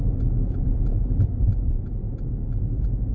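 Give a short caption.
Road and engine noise of a moving car, a steady low rumble whose pitch shifts slightly now and then, with a few faint clicks.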